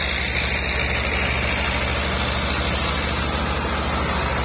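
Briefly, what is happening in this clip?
Tractor-driven wheat thresher running under load as wheat sheaves are fed in: the tractor's diesel engine and the threshing drum make a steady, loud drone with a constant rushing whir.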